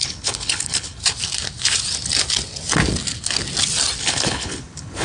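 Rustling and crackling of dry leaf litter and soil as a knife digs around a wild mushroom on the forest floor, with many short sharp crackles and a louder scrape about two and a half seconds in.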